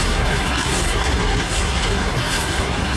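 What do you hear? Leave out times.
Long freight train of open gondola wagons rolling past close by: a steady rumble with the wheels clattering over rail joints.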